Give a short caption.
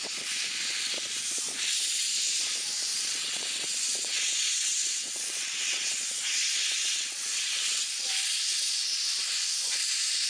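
Narrow-gauge steam locomotive hauling its train, with steam blasting from its open cylinder drain cocks: a loud, steady hiss of escaping steam over the knocks and low rumble of the moving train.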